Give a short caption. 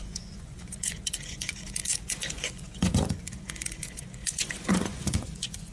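Utility-knife blade shaving and cutting thin slices off a bar of soap: irregular crisp crackling and scraping strokes with sharp clicks.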